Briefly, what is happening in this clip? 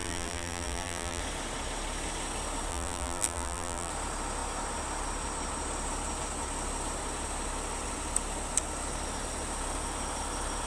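Heavy diesel tow trucks running steadily at idle, a continuous low rumble under a broad hiss.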